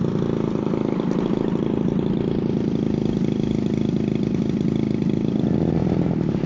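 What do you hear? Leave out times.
Model aircraft engine, most likely an RC tow plane's, running steadily at idle.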